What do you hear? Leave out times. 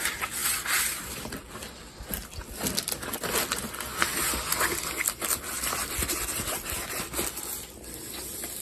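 Rolled diamond-painting canvas with its plastic cover film rustling and crinkling as it is rolled back and forth against its curl on a wooden tabletop.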